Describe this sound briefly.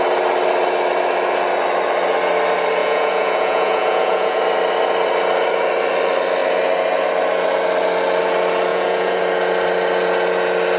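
Scale-model RC truck's engine-sound module playing a heavy diesel truck engine running under load.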